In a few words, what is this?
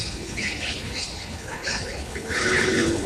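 bird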